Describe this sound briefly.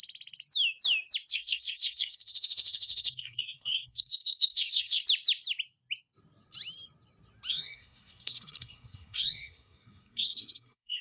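Domestic canary singing.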